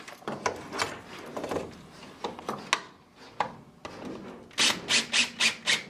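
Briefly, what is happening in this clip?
Rubbing and scraping of hands working inside a furnace cabinet, handling the pressure switches, their rubber vacuum tubes and wiring.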